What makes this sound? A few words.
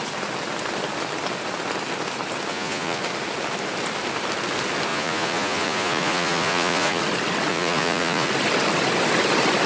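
rushing noise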